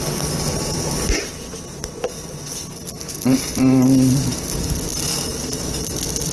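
Kitchen handling noises while eggs fry faintly in a pan: one sharp click or knock about a second in, a couple of lighter clicks after it, and a short low hum near the middle.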